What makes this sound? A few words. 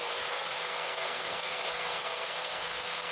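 impact driver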